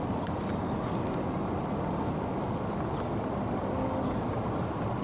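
Steady low outdoor rumble, with short, faint, high-pitched calls from small birds about once a second and a single sharp click under half a second in.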